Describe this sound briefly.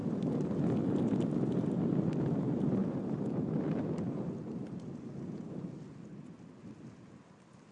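Wind buffeting the microphone of a camera carried on a moving bicycle.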